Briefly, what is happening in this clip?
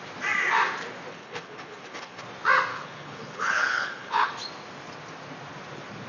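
Eurasian jays giving harsh, rasping screeches, many short calls one after another.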